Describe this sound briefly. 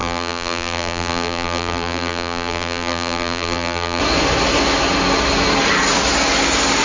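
Carpet extraction machine running with its vacuum suction on, a steady mechanical whine and rush.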